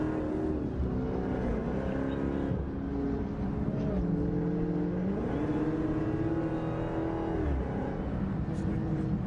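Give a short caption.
Supercharged 6.2-litre V8 of a widebody Dodge Charger Hellcat heard from inside the cabin at highway speed, with loud road noise.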